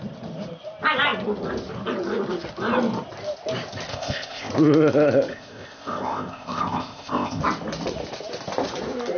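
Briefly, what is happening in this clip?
A mother dog and her puppies at rough play, giving short barks and yips on and off.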